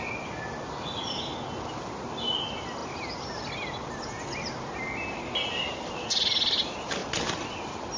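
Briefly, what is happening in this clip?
Small songbirds chirping and calling over a steady outdoor hiss.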